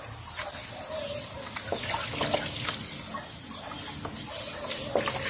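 Water splashing and dripping in a plastic tub as a soapy puppy is washed by hand, with a few short splashes about one and a half seconds in and again near the end.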